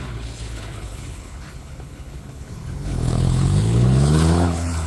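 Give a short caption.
Motorcycle engine revving as the bike rides slow, tight turns.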